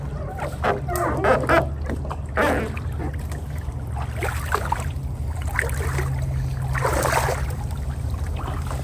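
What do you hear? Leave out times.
A small paddle boat being worked through a snag of branches on a creek: irregular scrapes, knocks and water splashes over a steady low rumble.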